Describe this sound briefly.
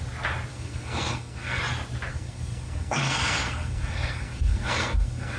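A man breathing hard during reverse crunches.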